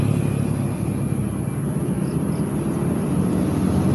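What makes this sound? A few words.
engine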